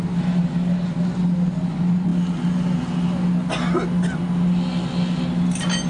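Steady drone of a running motor or machine, a constant low hum that does not change, with a few short light knocks about four and six seconds in.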